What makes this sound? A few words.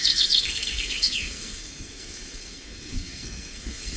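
songbird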